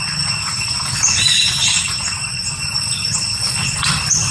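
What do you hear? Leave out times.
Outdoor forest ambience: insects droning steadily at a high pitch.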